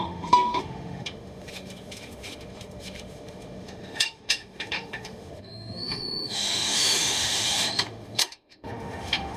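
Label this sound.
cordless drill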